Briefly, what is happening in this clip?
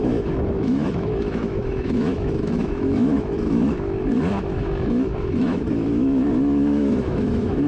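Single-cylinder two-stroke engine of a 2016 Yamaha YZ250X dirt bike revving hard off-road, its pitch rising and falling constantly through throttle changes, with scattered knocks from the rough ground.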